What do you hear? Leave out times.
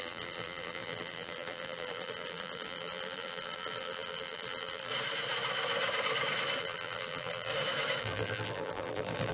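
A turning gouge cutting the inside of a large maple bowl spinning on a wood lathe: a steady hiss of shavings over a steady hum from the lathe.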